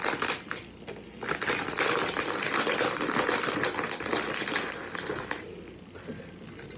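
Plastic bag of shredded cheddar cheese crinkling and crackling as it is handled, stopping about five and a half seconds in.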